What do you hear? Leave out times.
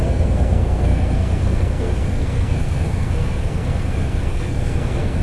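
Steady low rumble of a bus's engine and tyres heard from inside the passenger cabin while it drives, with the engine note drifting up and down.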